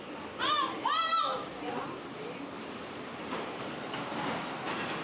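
A small child's voice gives two short, high-pitched squeals in quick succession about a second in, with a shorter cry near the end, over steady background noise.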